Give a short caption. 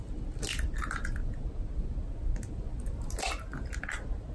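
Eggs cracked one at a time on the rim of a stainless-steel mixing bowl.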